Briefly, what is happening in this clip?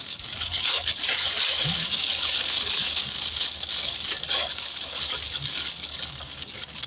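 Heavy rain pattering on a car's windshield and roof, heard from inside the moving car over steady engine and tyre noise on the wet road.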